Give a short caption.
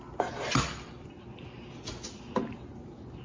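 Chef's knife slicing through a soft rolled omelette and knocking on a wooden cutting board: a few separate chops.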